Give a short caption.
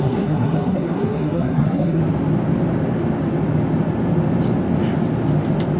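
Steady low running rumble of an N700-series Tokaido Shinkansen car, heard from inside the passenger cabin while the train is moving.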